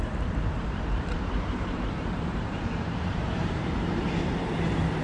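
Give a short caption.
City street traffic: cars and vans driving past.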